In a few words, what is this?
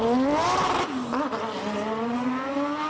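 race car engine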